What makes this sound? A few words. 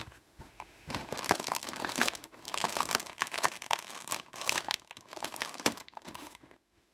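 plastic packaging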